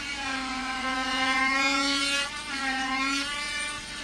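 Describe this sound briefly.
Handheld power tool running against wooden hull planking.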